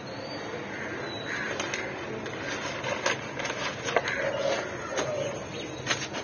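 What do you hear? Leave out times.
Newspaper sheets rustling and crinkling as hands spread and smooth them flat.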